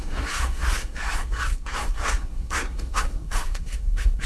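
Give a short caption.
A large watercolor brush is swept over paper in quick scratchy strokes, laying a wash.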